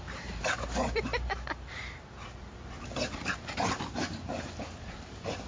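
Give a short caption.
Chow chow growling and grunting in play while it runs about with the zoomies.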